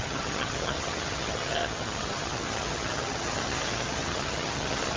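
South Esk River in flood, its muddy water churning through rocky rapids in a steady, loud rush of white water.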